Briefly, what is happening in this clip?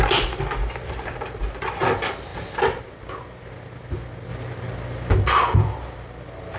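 A few scattered light knocks and bumps.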